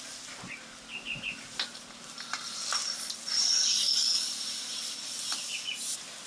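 Small bird chirping in quick three-note bursts, about a second in and again near the end, with a louder high trill in the middle. Faint scattered clicks and taps sound alongside.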